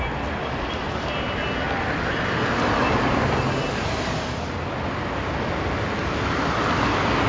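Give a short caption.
Busy city street traffic: cars running and passing by in waves, with indistinct voices in the background.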